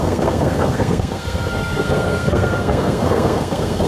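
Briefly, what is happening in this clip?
Steady running noise of a tour tram in motion, with wind buffeting the microphone.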